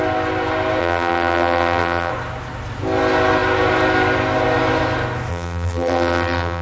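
BNSF diesel freight locomotive's air horn sounding in long blasts, broken off briefly about a third of the way in and again near the end, over the steady low rumble of the approaching train.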